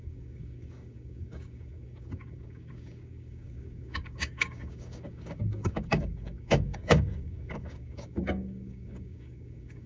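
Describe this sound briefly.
Scattered clicks, clinks and knocks of objects being handled, over a steady low hum.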